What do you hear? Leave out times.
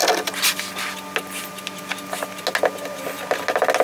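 Hot plastic-welding iron's metal tip scraping and rattling over the polyethylene tank surface and embedded mesh.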